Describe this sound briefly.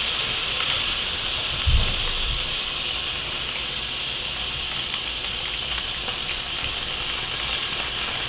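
Balsamic vinegar sizzling in a hot skillet, a steady hiss that slowly dies down.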